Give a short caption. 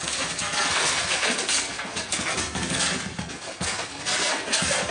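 Foosball in play: quick clacks and knocks of the ball against the rod players and table walls, with rods sliding and rattling, over a steady clatter of a busy playing hall.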